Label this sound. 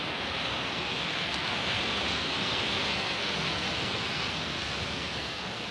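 surf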